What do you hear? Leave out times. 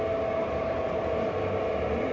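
Lionel O-scale model trains running on the layout: a steady whine over a low rumble from the track.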